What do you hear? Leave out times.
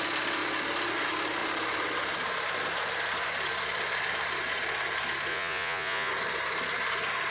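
Engine of a motorised trawler boat running under way.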